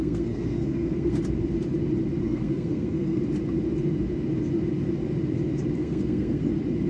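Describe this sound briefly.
Steady cabin rumble of a Boeing 737-800 taxiing after landing, its CFM56-7B engines at idle, heard from inside the cabin over the wing.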